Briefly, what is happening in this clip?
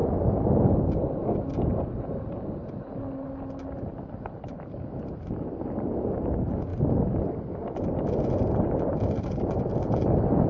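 Wind buffeting the moving camera's microphone in swelling and fading gusts, with scattered light clicks and rattles.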